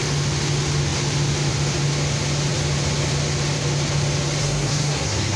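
Vibro separator running as it cleans wheat: a steady machine hum over the even hiss of grain pouring through it.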